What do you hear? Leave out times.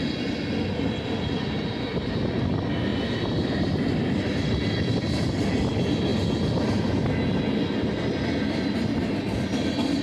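Freight train cars (tank cars, covered hoppers and boxcars) rolling past: a steady rumble of steel wheels on rail, with faint high ringing tones over it.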